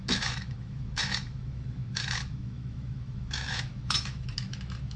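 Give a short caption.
Channel-lock pliers gripping and turning a brass hose fitting on galvanized pipe fittings.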